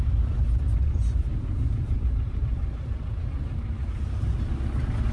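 A car on the move: a low, steady road and engine rumble.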